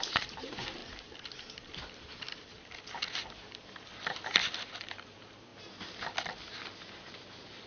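Light, irregular pattering and tapping as a corgi puppy scampers about on carpet, with a sharper tap about four and a half seconds in.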